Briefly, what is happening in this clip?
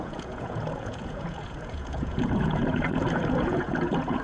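Scuba diver's regulator breathing: a short hissing inhale.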